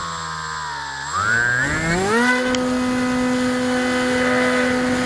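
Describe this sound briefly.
Electric motor and pusher propeller of a Bixler foam RC plane heard up close from on board. The motor starts at low throttle with its pitch dipping.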